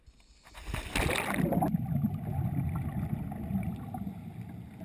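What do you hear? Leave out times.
Scuba entry into the sea: sharp splashes and knocks.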